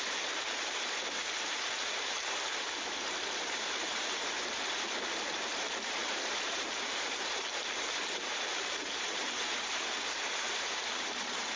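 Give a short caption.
Steady rushing hiss of a car driving along a rain-soaked road, heard from inside the car.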